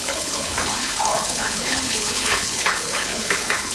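Pork belly (samgyeopsal) sizzling on a tabletop grill: a steady frying hiss, with several sharp pops in the second half.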